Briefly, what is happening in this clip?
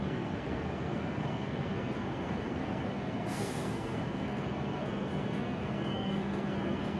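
E7 series Shinkansen standing at the platform, its onboard equipment giving a steady hum with a strong low tone and a faint high whine.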